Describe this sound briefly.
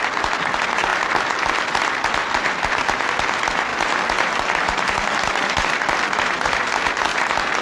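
Large audience applauding in a big hall: many hands clapping in a dense, steady clatter with no break.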